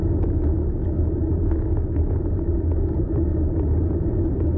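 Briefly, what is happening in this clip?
Steady low rumble of wind and road noise on a bicycle-mounted camera while riding along a bike lane.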